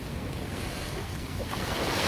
林投金沙灘, Huxi Township - Sound of the waves
In the beach, Sound of the waves
Zoom H2n MS +XY